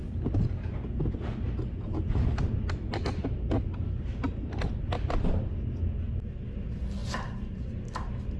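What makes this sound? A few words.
kitchen sounds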